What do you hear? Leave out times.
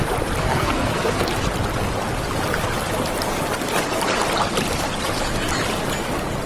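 Small sea waves lapping and washing at the shore.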